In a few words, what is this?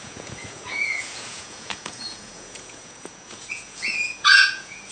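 puppy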